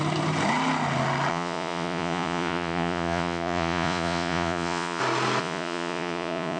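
Monster truck engine revving, its pitch climbing and dropping twice over a steady running drone.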